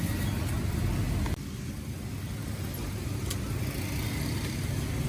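Steady low rumble of street-market background noise, like passing traffic, with a sudden drop in level about a second in.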